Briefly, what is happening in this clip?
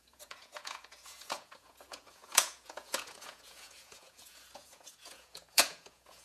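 Hard plastic RC crawler body shell being handled and fitted onto its chassis: scattered clicks and knocks of plastic on plastic.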